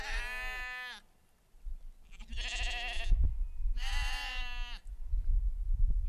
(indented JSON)
{
  "title": "Schafe, Alpsömmerung Wysse See",
  "date": "2011-07-08 15:50:00",
  "description": "Schafe, Schwarznasen und ander Arten, Blöken, Wind stört, Abstieg vom Restipass Richtung Rinderhütte, im Winter Skiseilbahn, im Sommer tote Hose",
  "latitude": "46.37",
  "longitude": "7.68",
  "timezone": "Europe/Zurich"
}